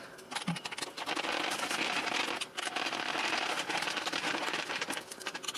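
Hand screwdriver turning a screw in the centre mounting plate of a foam model glider wing, heard close up as dense small scratches and clicks from about a second in, with a short pause midway.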